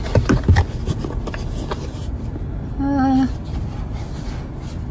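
Handling noise from a shoe and its cardboard box: a few knocks and rustles in the first second as the shoe is turned over. About three seconds in comes a short hummed 'hmm'.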